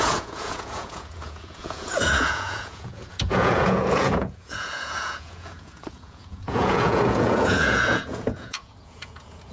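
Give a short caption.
Hand work on a car's oil drain plug with a wrench: scattered small metal clicks and knocks as the plug is loosened.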